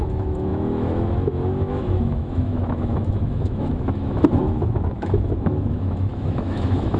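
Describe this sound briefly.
Chevrolet Corvette's V8 heard from inside the cabin under hard driving, its note rising and falling again and again as the car accelerates and lifts, over a steady low drone. A few sharp knocks are heard along the way.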